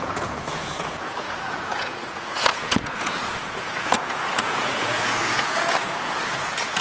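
Hockey skates scraping and hissing over the ice, with several sharp clacks scattered through.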